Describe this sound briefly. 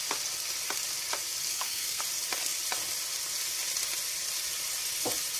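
Chopped garlic and ginger frying in hot coconut oil in an aluminium pan.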